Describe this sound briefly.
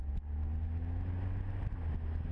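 Audi TT-S's turbocharged four-cylinder engine and exhaust driving, with a deep, steady rumble.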